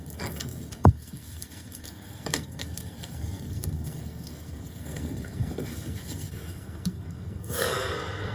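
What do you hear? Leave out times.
Hands working a black polyethylene water pipe into a press-in fitting: quiet rubbing and handling noise.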